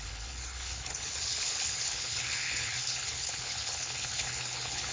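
Sliced onions and coconut pieces frying in coconut oil in an iron pan: a steady sizzle that grows a little louder about a second in.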